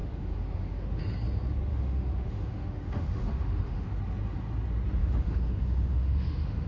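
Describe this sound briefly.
Road noise inside a moving car's cabin.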